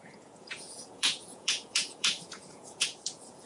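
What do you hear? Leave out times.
Chalk writing on a chalkboard, heard faintly: a quick, irregular string of short, sharp taps and scratches as each stroke is made.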